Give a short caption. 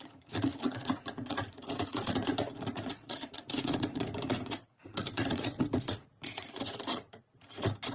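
Small metal parts of a chainsaw mill clicking and rattling in rapid runs as the aluminium upright bracket and its bolts are handled and nuts are fitted by hand.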